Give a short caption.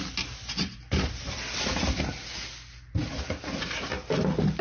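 Clear plastic wrapping crinkling and rustling as new headlight assemblies are handled and pulled out of their bags, with a few sharp knocks among the crackle.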